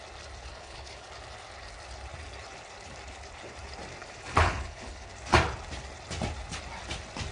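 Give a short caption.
Goat liver stew simmering in an open pan, a steady bubbling hiss.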